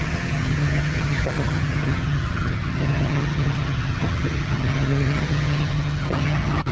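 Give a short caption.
Off-road vehicle engine running steadily at low speed over a rocky trail. Scattered knocks and rattles from the ride sit over a haze of wind and tyre noise.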